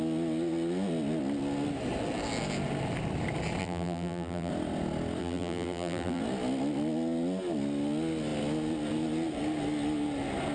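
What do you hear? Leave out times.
Dirt bike engine heard from a camera mounted on the bike while riding a motocross track, revving up and falling back again and again through the gears. Muffled, with a steady rush of noise under it.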